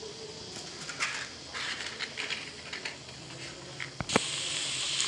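Cabbage, capsicum and chicken frying in a wok: faint crackling with small scattered ticks, then a sharp click about four seconds in and a louder, steady sizzle.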